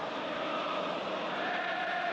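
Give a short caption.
Football stadium crowd noise.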